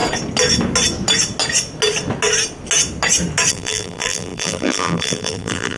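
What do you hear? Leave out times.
Metal utensil clinking and scraping against a stainless-steel saucepan and blender jug as ingredients are scooped and tipped into the jug.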